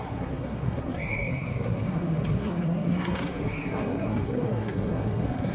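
Articulated electric tram passing close by, a steady rumble of its wheels on the rails with two short high squeals about one and four seconds in and a few clicks around three seconds.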